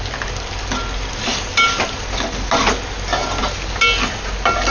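Steel spoon stirring pasta in a metal cooking pot, scraping and giving several sharp clinks against the pot, over the steady sizzle of the sauce in the hot pan.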